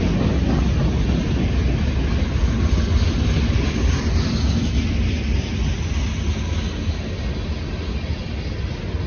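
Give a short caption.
Freight cars of a long mixed manifest train rolling slowly past: a steady, loud rumble with the wheels ticking over the rails.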